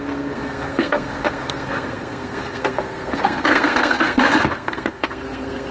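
Sharp knocks and clatters from handling gear in a boat cooler, thickest around three and a half to four and a half seconds in, over a steady low motor hum.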